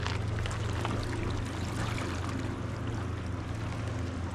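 Motorboat engine running steadily out on the lake, a low continuous drone.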